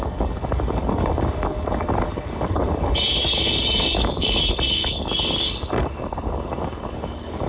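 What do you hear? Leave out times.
Wind buffeting the microphone with a low rumble from a moving scooter.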